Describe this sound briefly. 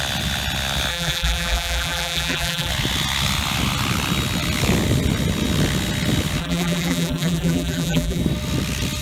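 Align T-Rex 700E electric RC helicopter flying in low and hovering close: a steady high electric-motor whine over the main rotor's blade noise, growing louder as it approaches.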